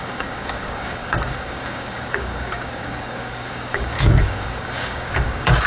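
A few light clicks, then two louder knocks in the second half, from tools and parts being handled at a tube radio chassis during capacitor replacement, over a steady low hum.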